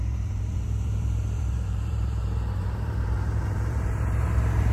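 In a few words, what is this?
car engine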